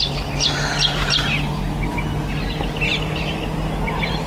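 Wild birds calling outdoors: four quick, sharp descending chirps in the first second and a half, then fainter scattered chirps, over a faint steady low hum.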